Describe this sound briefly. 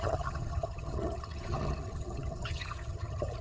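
Underwater water noise around the camera.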